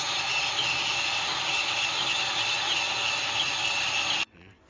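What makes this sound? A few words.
band saw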